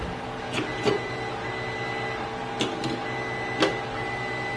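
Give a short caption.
Scattered light clicks and taps of a chartplotter's plastic housing and screen panel being handled, over a steady mechanical hum with a faint repeating on-off tone.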